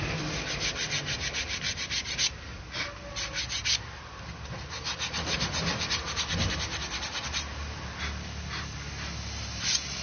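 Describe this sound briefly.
Abrasive polish paper rubbed back and forth over the brake shoe linings of a Bajaj auto rickshaw drum brake, scuffing off rust from the lining surface.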